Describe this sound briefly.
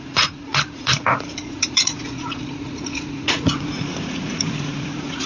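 Hand hammer forging a red-hot flat steel bar on an anvil.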